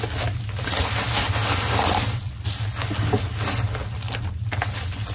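Rustling and handling noise of packaging around graded comic slabs being unpacked, with a couple of sharper clicks about a half and one and a half seconds in.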